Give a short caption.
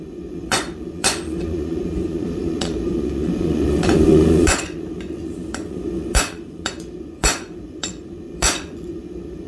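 Hand hammer peening a red-hot rivet on an anvil to join a pair of box jaw tongs.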